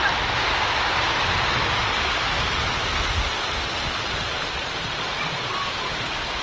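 Steady rush of flowing water, with a low rumble under it that eases about halfway through.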